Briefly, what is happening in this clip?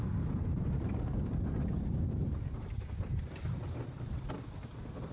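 Wind buffeting the microphone outdoors: a loud, uneven low rumble that begins abruptly at a cut.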